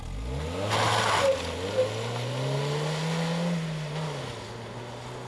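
Car engine starting and revving, then pulling away. Its note rises for the first few seconds, then drops and settles to a steady drone.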